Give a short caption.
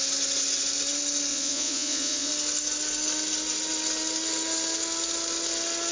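The built-in bean grinder of a Delta grind-and-brew coffee machine grinding coffee beans: a loud, steady electric grinding whir that starts abruptly, its pitch rising slowly as it runs.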